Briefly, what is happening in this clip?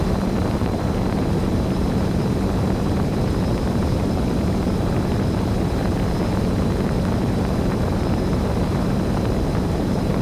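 Quadcopter drone's propellers and motors humming steadily at one pitch while it hovers; no separate firework bangs stand out.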